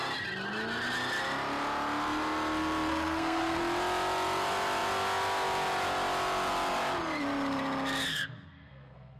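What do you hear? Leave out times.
A burnout car's engine held at high revs while its rear tyres spin and smoke on the pad.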